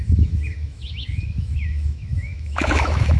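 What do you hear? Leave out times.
A hooked fish splashing and thrashing at the water's surface beside the bank.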